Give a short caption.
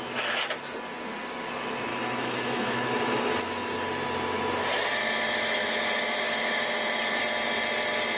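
2001 Daewoo Puma 230MSB CNC lathe's motors and spindles running.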